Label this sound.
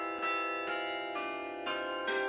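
church bell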